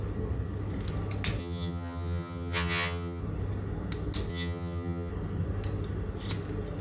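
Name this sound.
magnifier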